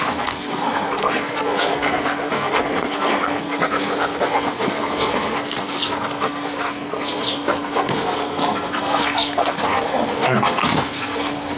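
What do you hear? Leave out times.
A German shepherd and a Doberman play-fighting: heavy panting and scuffling, with many irregular short sharp sounds.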